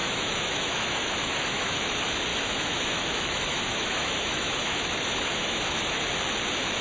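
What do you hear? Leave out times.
Loud, steady hiss like static, even and unchanging throughout, with no bird calls standing out from it.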